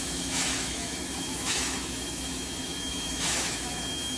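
CK124 steam tank locomotive standing still and hissing steam, with a steady low hum under it and short louder surges of hiss three times.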